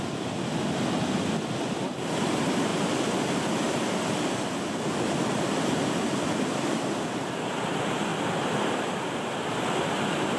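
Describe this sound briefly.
The Hubelj river's spring in flood, swollen by heavy rain into a waterfall and whitewater cascade, rushing in a steady, dense wash of noise with two brief dips in level.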